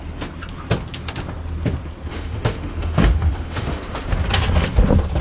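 Boat at idle offshore: a steady low engine rumble, with irregular knocks and bumps on the deck.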